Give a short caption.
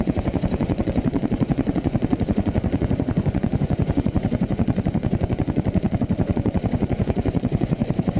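CH-47 Chinook tandem-rotor helicopter in flight.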